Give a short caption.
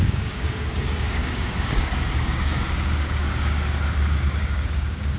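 Wind buffeting the microphone.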